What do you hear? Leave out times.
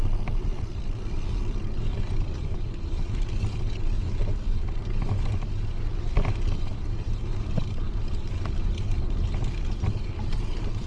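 Steady low rumble of wind and tyre noise on a camera riding on a moving bicycle, with a few light knocks now and then.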